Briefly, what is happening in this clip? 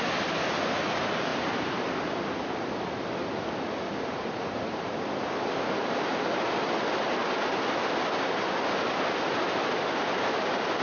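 Steady rushing of a mountain river cascading over rock pools.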